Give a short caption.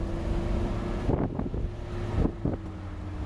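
The 1.6-litre twin-cam four-cylinder engine of a 1972 Alfa Romeo Spider Duetto under way, heard from the open cockpit with wind buffeting the microphone.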